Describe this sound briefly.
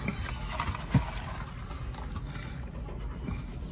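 Eating sounds: chewing with small wet mouth clicks.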